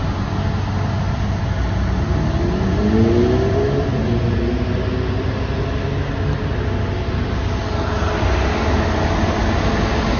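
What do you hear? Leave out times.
Street traffic led by a bus engine running steadily.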